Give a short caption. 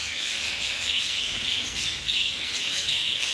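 A flock of budgerigars chattering steadily, a dense unbroken mix of chirps and warbles.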